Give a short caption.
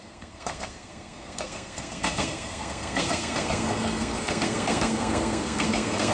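A JNR 115 series electric multiple unit approaching and passing close by.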